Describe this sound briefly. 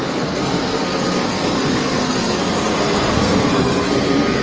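Steady, continuous machinery noise of a running EVA spiral hose extrusion line.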